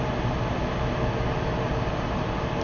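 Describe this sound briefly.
Four light computer mouse clicks, each a quick double tick of press and release, over a steady background hiss with a faint hum.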